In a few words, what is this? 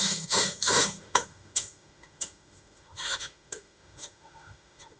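eating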